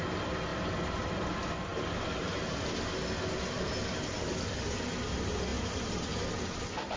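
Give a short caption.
Mysore bondas deep-frying in a kadai of hot oil: a steady sizzle, with a few sharp metal clinks as the slotted ladle lifts batches out.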